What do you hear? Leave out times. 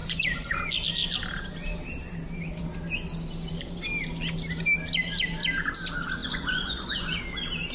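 Small birds chirping and twittering, many short quick calls and downward-sweeping notes overlapping, over a faint steady low hum.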